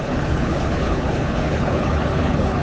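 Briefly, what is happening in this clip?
Steady low drone of large diesel drainage pumps running flat out.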